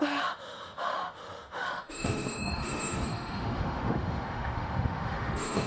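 A boy gasps three times in quick, breathy bursts. About two seconds in, this gives way to steady outdoor noise: wind buffeting the microphone, with a low rumble.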